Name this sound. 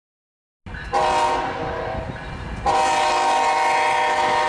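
train horn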